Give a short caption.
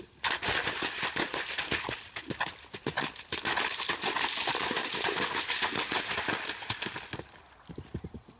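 Horse's hoofbeats as it canters over turf.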